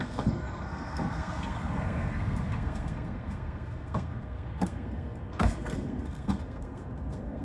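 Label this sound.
logs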